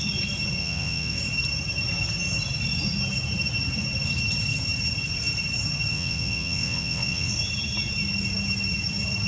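Insects droning outdoors: a steady, unbroken high-pitched whine over a low background rumble, with a few faint chirps.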